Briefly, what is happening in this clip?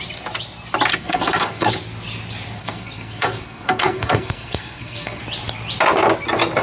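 Irregular metallic clinks and knocks of gears and shafts being handled and shifted by hand inside an opened Sifang power tiller gearbox.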